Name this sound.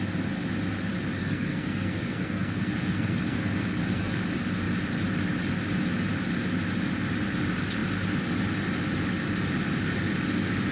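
tractor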